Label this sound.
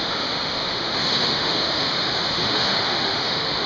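creek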